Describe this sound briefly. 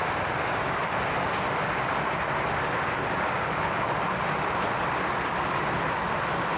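Steady rolling and motor noise of O-scale model trains running on a layout.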